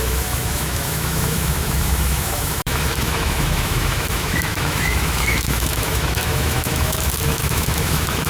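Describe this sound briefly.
Wood fire crackling with scattered sharp pops under a clay pot of simmering curry, over a steady hiss.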